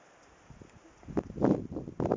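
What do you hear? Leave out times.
Wind buffeting the camera microphone in uneven gusts.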